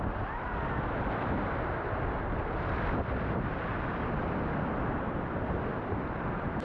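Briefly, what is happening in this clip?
Whitewater rapids of the South Fork Payette River at high water, about 3000 cfs, rushing and churning steadily around an inflatable raft.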